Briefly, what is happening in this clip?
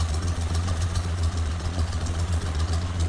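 Briggs & Stratton twin-cylinder engine with a double carburettor setup running steadily at an even speed, turning the propeller on a short test run.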